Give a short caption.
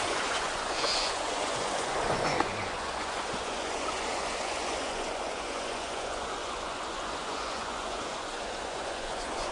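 Shallow river water flowing steadily over a stony riffle, an even rushing.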